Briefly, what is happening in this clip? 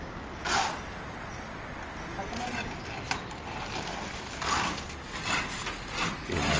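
Building-site background noise.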